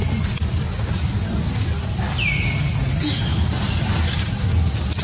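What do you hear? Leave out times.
Outdoor animal ambience: four short calls, each sweeping down in pitch, over a high insect hum that pulses on and off.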